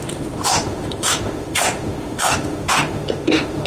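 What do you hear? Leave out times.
Close-miked chewing of a mouthful of raw onion ring.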